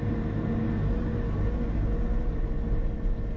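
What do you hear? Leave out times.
Bobcat E50 mini excavator's diesel engine and hydraulics running under load while the bucket digs in rocky ground, heard from inside the cab.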